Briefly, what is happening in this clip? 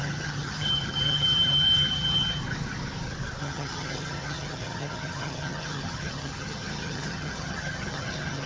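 Mercedes-Benz W123 five-cylinder diesel engine idling steadily, heard from inside the cabin as a low, even clatter.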